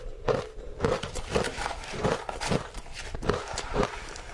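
Close-up chewing of crunchy ice coated in matcha powder: even crunches about two to three a second.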